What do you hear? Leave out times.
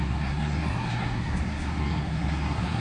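2024 Toyota Tacoma TRD Off-Road pickup's engine running as the truck crawls over a rocky ledge.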